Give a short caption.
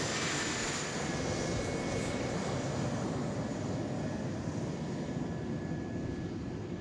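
Twin General Electric J79 turbojets of a McDonnell Douglas F-4EJ Kai Phantom running at taxi power as the jet taxis past.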